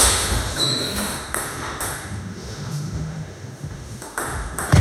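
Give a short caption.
Table tennis ball clicking back and forth off the bats and the table through a rally, with shoes squeaking on the sports-hall floor and footsteps thudding.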